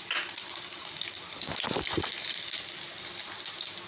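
Garlic cloves and chopped onion frying in hot oil in a pan, with scattered pops and crackles of spattering oil. A short, louder knock comes about one and a half seconds in.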